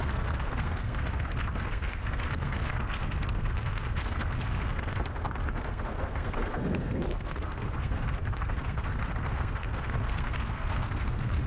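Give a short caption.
Wind noise on the microphone of a camera carried on a mountain bike ride, mixed with the bike rattling over rough trail: a loud, steady rush full of small knocks.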